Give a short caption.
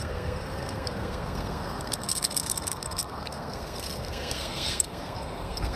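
Steady rush of flowing river water.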